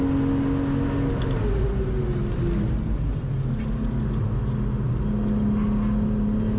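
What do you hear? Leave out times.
Lexus IS200's engine under hard driving on a race circuit, its note climbing as it pulls and dropping at each gear change.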